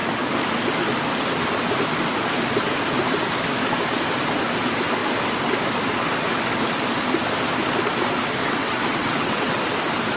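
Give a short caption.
Rushing water, a steady, even rush with no pauses.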